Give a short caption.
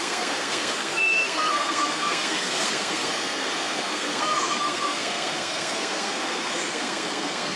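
Scattered bird calls over a steady outdoor hiss.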